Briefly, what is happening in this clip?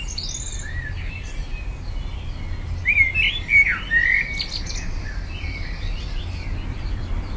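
Common blackbird singing.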